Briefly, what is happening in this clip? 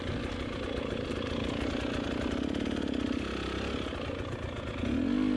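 Dirt bike engine running hard, its pitch rising and falling with the throttle, and the throttle cut briefly several times.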